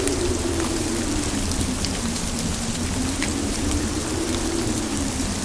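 Winter storm wind: a steady rushing of wind with a low howling tone that slowly sinks and rises again, and scattered light ticks over it.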